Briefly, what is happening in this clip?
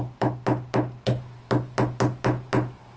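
Small brass-headed hammer tapping a split pin in a stainless steel watch bracelet held in a bracelet-holder block.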